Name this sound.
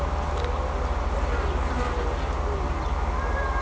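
hedgehog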